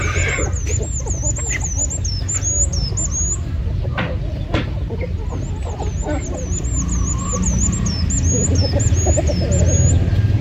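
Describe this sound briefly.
Chickens clucking as they peck at food on the ground.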